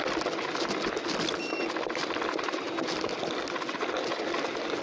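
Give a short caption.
Mountain bike tyres rolling and crunching over loose gravel and dry dirt on a descent, with a steady rattle of small clicks and knocks from the bike.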